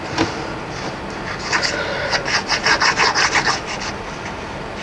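Nozzle of a squeeze bottle of glue rubbing and scraping across a small piece of card as glue is spread on it, in a run of quick short strokes from about one and a half seconds in to about four seconds in.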